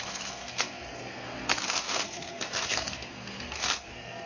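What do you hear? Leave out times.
Vacuum cleaner running over carpet with its brushroll mostly off, with a steady whine and hum. Frequent sharp clicks and rattles from grit and debris being sucked up through it.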